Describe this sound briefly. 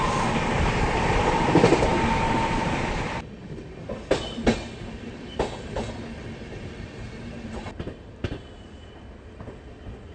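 Indian Railways express train running, heard from on board.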